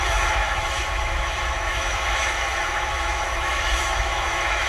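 Steady rushing roar with a deep rumble underneath, from the SpaceX Starhopper prototype venting gas just after landing its hop. It begins to fade near the end.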